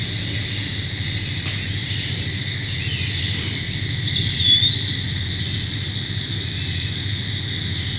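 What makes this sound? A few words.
chirping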